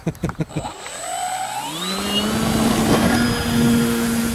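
Model Cessna's motor and propeller spinning up for takeoff, after a few quick ticks in the first second. The pitch rises over about a second, then holds steady with a high whine as the plane climbs away.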